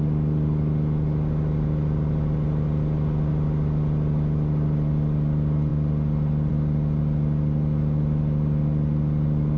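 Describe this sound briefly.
Straight-piped Cummins diesel in a Peterbilt 379 semi running at a steady highway cruise, heard from inside the cab: a loud, even drone with no shifts or changes in pitch.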